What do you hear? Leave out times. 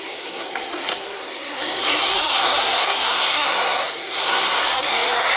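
Antler carving held against a spinning cloth buffing wheel on an electric buffer: a steady rubbing hiss over the motor's hum, during the final polishing stage.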